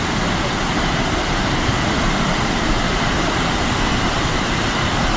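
Waterfall on the Wailuku River in flood after heavy rain: muddy runoff pouring over the falls in a steady, unbroken rush that is heaviest in the low rumble.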